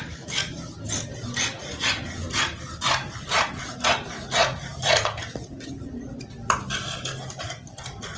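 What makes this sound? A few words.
scissors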